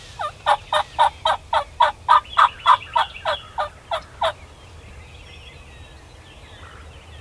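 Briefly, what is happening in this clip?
Wild turkey calls: several loud single notes and short rapid runs of notes.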